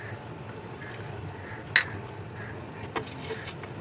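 Spices being spooned into a plastic blender jar: a sharp tap of the spoon on the jar about halfway through, then a short scraping rustle as the spice slides in, over a steady low hum.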